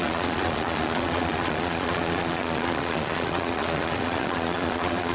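Tractor-driven threshing machine running steadily as sheaves of wheat are fed into it by hand. A constant engine drone mixes with the thresher's noise.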